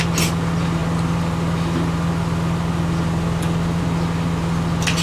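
Steady low hum of a running motor, with a few light clinks of a spoon and fork on a plate about half a second in and again near the end.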